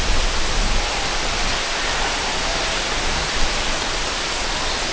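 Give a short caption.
Wind buffeting the microphone outdoors: a loud rushing noise with a gusting low rumble.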